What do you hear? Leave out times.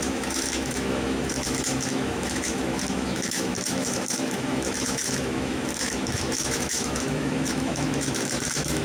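MF3RS2 3x3 speed cube clicking and clacking as its layers are turned rapidly during a solve.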